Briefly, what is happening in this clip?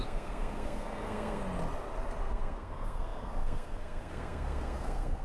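Motorcycle on the move with heavy wind rumble on the microphone.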